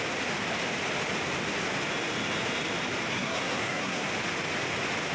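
Heavy churning white water rushing steadily below, an unbroken noise like a waterfall.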